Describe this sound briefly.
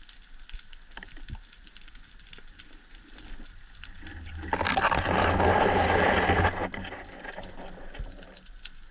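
Underwater ambience picked up by a camera mounted on a speargun: many scattered sharp clicks and crackles over a faint hiss.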